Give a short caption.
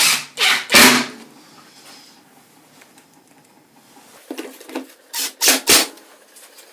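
Hand work on a plywood table saw sled on the saw's cast-iron top: several groups of sharp knocks and clatter as tools and the sled are handled.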